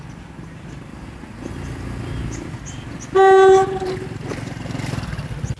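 Horn of an approaching diesel passenger train sounding one short blast about three seconds in, a single steady note, over the low rumble of the train on the track.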